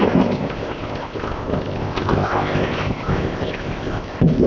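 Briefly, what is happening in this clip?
Double-bladed kayak paddle strokes.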